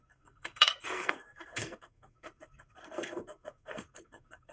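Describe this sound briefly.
Hammer striking a wooden frame joint.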